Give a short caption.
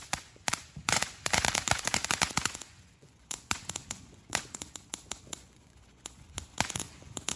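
Ground fountain fireworks spraying sparks with dense, rapid crackling.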